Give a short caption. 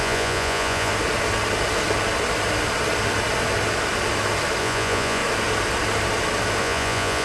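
Steady background noise: a low, even hum under a constant hiss, with no distinct events.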